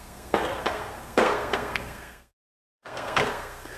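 Steel wrenches clanking against the rifle barrel and the workbench as they are worked and put down: two sharp metallic knocks about a second apart, each ringing briefly, then a short dead dropout and a third knock.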